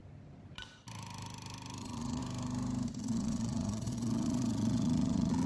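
A compressed-air-operated 10,000 psi hydraulic pump starts about half a second in when its foot pedal is pressed. It then runs with a fast, steady pulsing that grows louder as it pumps oil to close the hose crimper.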